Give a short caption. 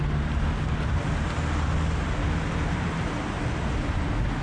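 Street traffic.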